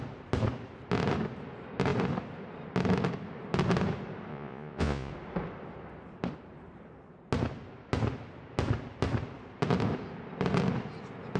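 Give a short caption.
Daytime fireworks display.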